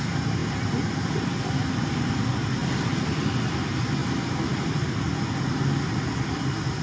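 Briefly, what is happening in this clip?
Steady low rumble of background noise, with a few faint short chirps over it.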